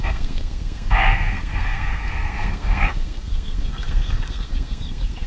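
A single animal call about two seconds long, starting about a second in, over a steady low rumble of wind on the microphone.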